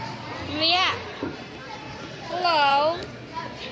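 A young child's voice making two wordless, drawn-out sounds over the background noise of a busy play area: a quick rising-and-falling squeal about a second in, then a longer call with a wavering pitch near three seconds.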